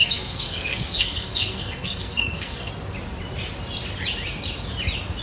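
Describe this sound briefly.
Many small birds chirping and twittering at once, a dense, continuous chorus of short high calls over a low background rumble.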